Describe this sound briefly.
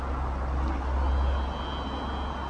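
Road traffic.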